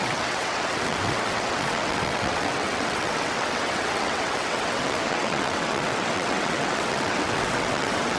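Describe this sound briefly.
Toxaway Falls, a broad cascade sliding down bare rock into a pool, rushing with a steady, even roar of water.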